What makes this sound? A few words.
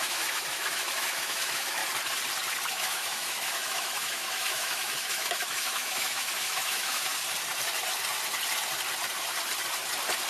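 flowing water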